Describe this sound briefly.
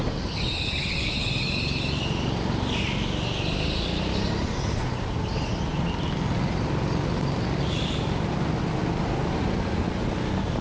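Onboard a go-kart at racing speed: the kart's motor running hard under a constant rush of noise.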